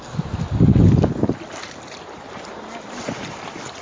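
Wind buffeting the phone's microphone in a loud, low rumble for about a second, then dropping to a faint, steady hiss of breeze.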